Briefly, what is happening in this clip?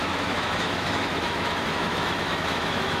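Wood-Mizer LT35HD portable band sawmill running steadily, its Kohler gas engine under load as the band blade saws through a black walnut log.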